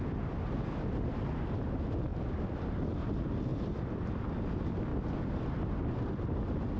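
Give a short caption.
Steady road noise of a car driving along a multi-lane city highway: an even, low tyre-and-engine rumble with wind, unchanging throughout.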